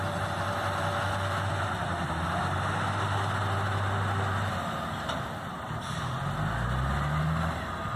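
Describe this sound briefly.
Heavy diesel engine of a wheel loader running at a steady hum and revving up a few times, its pitch rising.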